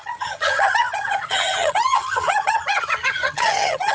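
A woman laughing hard, a quick run of short, high-pitched peals several times a second.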